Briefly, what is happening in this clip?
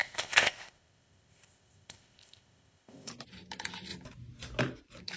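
Close-up handling of foam, small toys and packaging.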